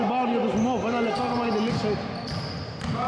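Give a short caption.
A basketball being bounced on a wooden court during a game, the bounces echoing in a large sports hall, with voices talking and calling over it almost throughout.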